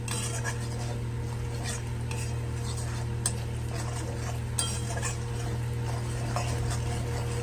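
Metal spatula stirring and scraping in a metal kadai, with irregular clicks and scrapes against the pan as ground spices are fried into onions in oil, and a light sizzle. A steady low hum runs underneath.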